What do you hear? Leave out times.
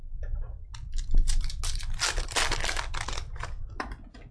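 Foil trading-card pack wrapper being torn open and crinkled.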